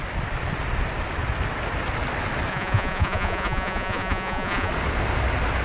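Heavy rain falling steadily: a dense, even hiss.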